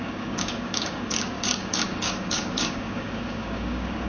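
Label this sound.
micrometer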